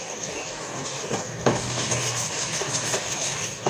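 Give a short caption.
A spoon stirring wet rice-flour batter in a plastic tub.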